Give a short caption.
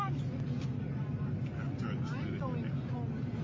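Steady low drone of an airliner cabin, with the indistinct voices of a flight attendant and passengers arguing over it.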